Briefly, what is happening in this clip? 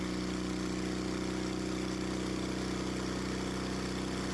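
Timber Harvester bandsaw mill's engine running at one steady, even speed, with a steady hiss over its hum.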